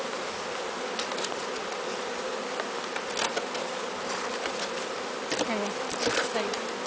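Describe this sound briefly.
Honey bee swarm buzzing: a dense, steady hum of many bees as they crawl over a sheet into a new hive.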